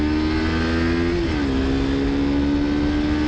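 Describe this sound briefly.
Honda sport motorcycle's engine accelerating hard.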